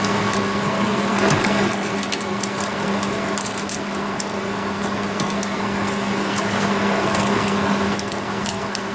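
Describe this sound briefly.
A kitchen knife chopping through hard, set almond nougat on a granite countertop, making irregular sharp cracks and clicks.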